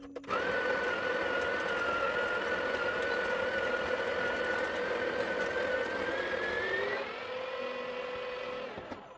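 Breville Barista Pro's built-in conical burr grinder running with a steady whine. Its pitch rises about six and a half seconds in, and it stops near the end.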